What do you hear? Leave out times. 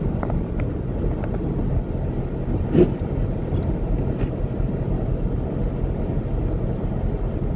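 Car cabin noise while driving on a wet, snowy highway: a steady hum of engine and tyres, with a few brief sharp knocks.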